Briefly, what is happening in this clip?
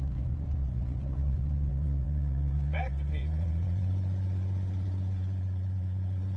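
1982 Ford F-150's inline-six engine pulling the truck, heard from inside the cab, loud through an exhaust that is partly broken off.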